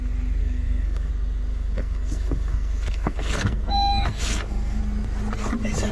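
Car engine idling, heard from inside the parked car as a steady low hum, with a few faint clicks or rustles in the middle.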